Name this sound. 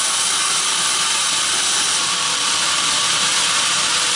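bandsaw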